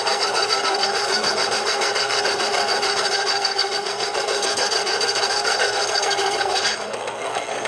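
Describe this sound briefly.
Homemade drill driven by an old washing-machine motor through a gear reducer, running steadily under load as a half-inch bit cuts through thick steel plate: a steady whirr with a fine, fast ripple.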